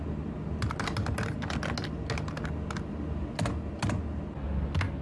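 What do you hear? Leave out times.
Typing on membrane keyboards.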